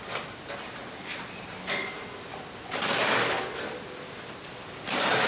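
Scuffling and rattling in a small wire birdcage as a bird is grabbed with a towel: a few light clicks, then two short, noisy bursts of rustling and scrabbling, about two and a half seconds in and again near the end.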